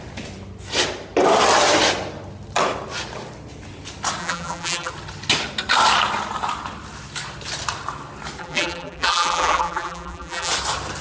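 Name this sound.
plastering trowel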